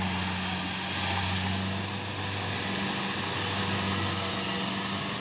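Tracked rice combine harvester running: a steady, loud low engine hum with the broad rush of its harvesting machinery over it.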